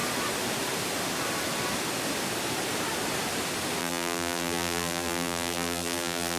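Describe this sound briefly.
Steady loud rush of a mountain waterfall cascading over rocks, fading out in the last moment.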